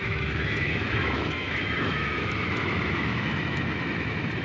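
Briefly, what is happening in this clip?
Jet airliner engines running steadily as the plane comes in low over the runway on a night landing approach, an even noise with a faint high whine.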